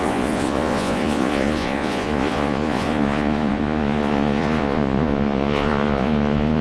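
Fighter jet flying overhead: steady jet engine noise, heaviest in the low rumble, with its upper hiss thinning out about halfway through.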